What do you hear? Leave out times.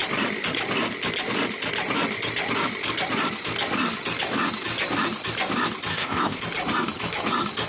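Old stationary diesel 'black engine' running steadily with a fast, even clattering from its fuel pump and valve gear.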